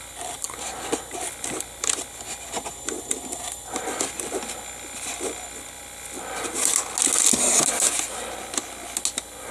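Small clicks, taps and scrapes of a metal hobby scalpel and a nitrile-gloved hand working on a plastic model part, with a denser flurry of sharp clicks about six and a half seconds in.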